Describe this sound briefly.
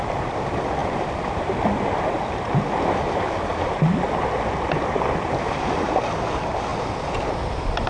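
Steady rush of a rain-swollen creek's flowing water, with a few faint ticks.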